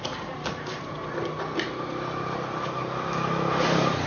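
Cardboard packaging being handled: a few light clicks and scrapes in the first two seconds as the router box is opened and its moulded pulp tray is slid out. Under them runs a steady motor-like hum that grows louder toward the end.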